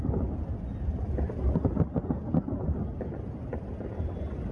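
Aerial firework shells bursting in quick succession: a dense, rolling run of booms over a low rumble, most packed together about two seconds in.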